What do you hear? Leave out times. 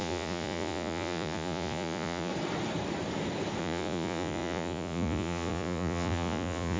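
MTR Tsuen Wan Line metro train running through a tunnel, heard from inside the passenger car as a steady, loud noise of wheels on rail.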